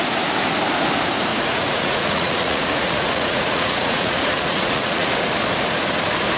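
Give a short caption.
A flooded river pouring as white water through a rocky gorge and over a cascade, making a loud, steady rush of churning water.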